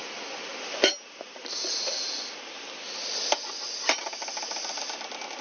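Knocks and clinks of metal camp cookware, with a sharp knock about a second in and lighter clicks and ticks later, over short stretches of hiss.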